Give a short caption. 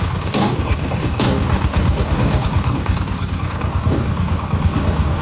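Công nông three-wheeled dump truck's 24-horsepower single-cylinder diesel engine running with a fast, even chugging beat as the truck pulls away.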